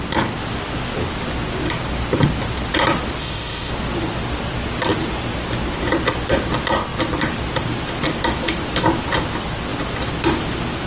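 Thin metal hook pick clicking and tapping against the pin stacks inside a challenge lock cylinder held under tension: a scattering of irregular sharp clicks, a few louder than the rest.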